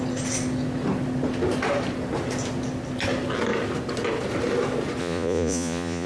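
A white cardboard takeout box being picked up, moved about and set down: a string of light knocks, clicks and rustles, over a faint steady hum.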